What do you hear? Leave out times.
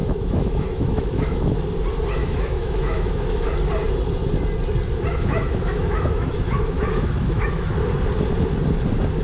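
Steady low rumble of wind and road noise from a bicycle ride.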